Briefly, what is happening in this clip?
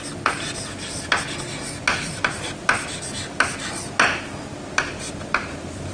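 Chalk writing on a chalkboard: irregular sharp taps and short scratches of the chalk as a formula is written out, in quick clusters with brief pauses between.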